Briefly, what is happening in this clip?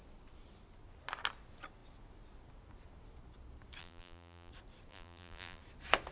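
A kitchen knife slicing through a raw potato on a plastic cutting board, with irregular sharp knocks as the blade meets the board.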